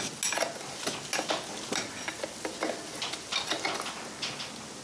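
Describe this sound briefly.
Irregular light metal clicks and taps from hands working on a transfer case with its transmission adapter housing fitted, scattered unevenly rather than in a steady rhythm.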